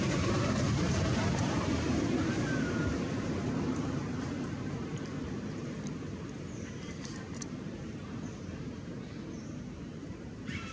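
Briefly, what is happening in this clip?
A motor vehicle passing by.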